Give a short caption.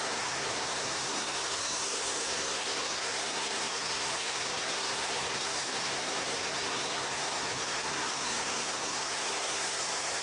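Steady rushing rumble of a Hornby model train running round its track, heard up close through a camera riding on the train.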